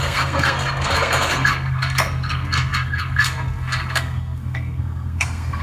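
Flags being hoisted up metal flagpoles: irregular sharp clinks and ticks of halyard clips and rope against the poles, over a steady low hum.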